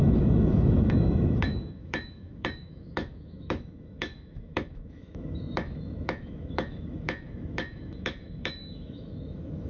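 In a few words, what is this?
hammer on anvil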